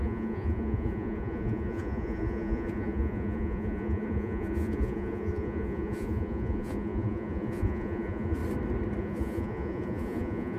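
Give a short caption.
Inside the cabin of a SpiceJet Boeing 737 taxiing on a wet taxiway, the jet engines run low and steady, a deep rumble with a steady whine on top.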